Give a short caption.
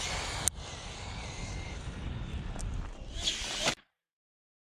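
Arrma Fireteam 1/7-scale electric RC truck making high-speed runs on asphalt: its motor whine and tyre noise swell and fade several times as it speeds past, over heavy wind rumble on the microphone.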